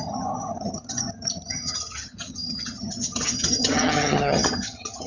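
A sheep bleats once, a wavering call about a second long a little past the middle, over scattered clicks and knocks.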